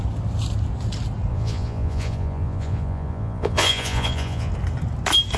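Metal chains of a disc golf basket clattering and jingling as a putted disc strikes them: one sharp rattle with ringing about three seconds in, and another hit at the very end.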